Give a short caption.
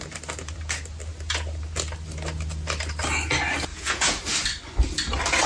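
Hands handling wiring and pushing small wire connectors together.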